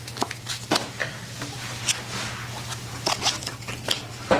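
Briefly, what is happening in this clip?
Stiff paper playing cards being handled and laid down on a table: a run of short clicks, slaps and rustles, over a steady low hum.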